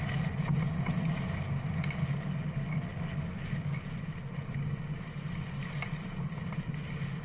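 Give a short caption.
Wind rushing past a hang glider's mounted camera microphone in flight: a steady low rumble that rises and falls a little.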